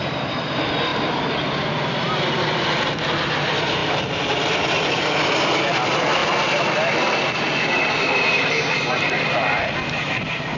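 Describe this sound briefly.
Boeing KC-135 Stratotanker flying a low, slow pass overhead.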